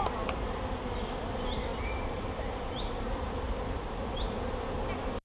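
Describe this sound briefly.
A large cluster of honeybees buzzing steadily, the hum of thousands of bees together, with a few passing flights.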